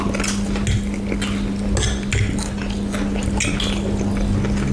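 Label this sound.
cutlery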